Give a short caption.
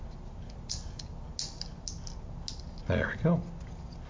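Sparse small metal clicks and taps as the back cap, lever and pin of an Autococker paintball marker are handled and fitted by hand.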